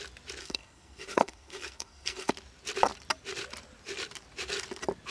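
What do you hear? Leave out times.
Cooked shrimp tumbling out of a clay pot into a plastic bowl.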